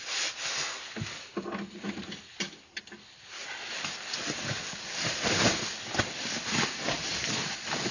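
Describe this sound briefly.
Close-up handling noises: irregular rustling, scraping and light knocks of objects being moved and worked by hand.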